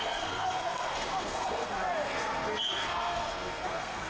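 Busy wrestling-hall sound: overlapping voices of coaches and spectators, with many short squeaks of wrestling shoes on the mat, and a brief high-pitched chirp about three seconds in.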